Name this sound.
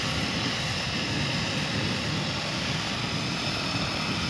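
floatplane engine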